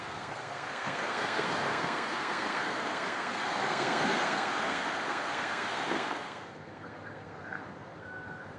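Small waves washing onto a sandy shore, an even rushing wash that swells and ebbs. About six and a half seconds in it drops suddenly to a much quieter background with a few faint, short high tones.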